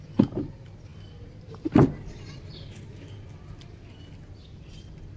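A spoon knocking against a plate while eating: two short knocks about a second and a half apart, over faint bird chirps.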